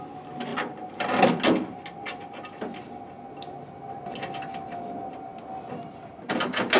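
Small metal clicks and taps of cap screws and washers being fitted by hand into a sheet-metal mounting bracket, scattered, with a busier cluster about a second in and another near the end. A faint steady tone sounds underneath and stops shortly before the end.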